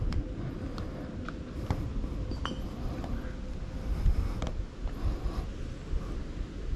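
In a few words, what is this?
clicks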